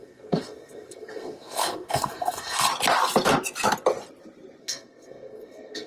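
Silicone spatula scraping and knocking against a thin aluminium foil pan as cake batter is spread in it. A couple of sharp knocks at the start, a busy run of scrapes in the middle, then a few light taps.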